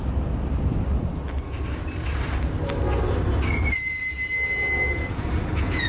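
Freight train rolling past: a steady low rumble of its wheels on the rails, with a brief high wheel squeal about two seconds in. After an abrupt cut, a high, steady train wheel squeal sounds for about a second and a half, then another short squeal near the end.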